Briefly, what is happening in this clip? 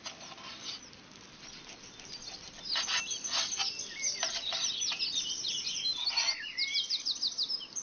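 Songbirds singing in two spells of rapid chirps and trills, with quieter outdoor background between them.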